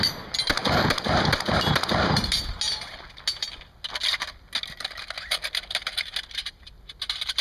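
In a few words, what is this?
shotgun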